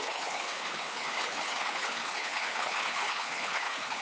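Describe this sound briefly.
3½-inch gauge live-steam model BR Standard Class 9F locomotive running along the track: a steady rushing noise of the working engine and wheels on the rails.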